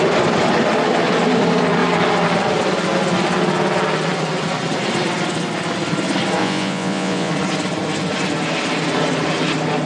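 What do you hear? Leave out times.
Sikorsky UH-60 Black Hawk helicopter, its rotor and twin turboshaft engines loud as it passes low overhead after takeoff.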